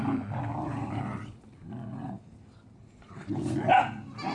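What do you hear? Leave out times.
Puppies vocalizing as they play-fight.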